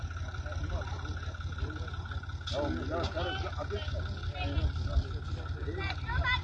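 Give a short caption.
Farm tractor engine running steadily, under scattered men's voices talking.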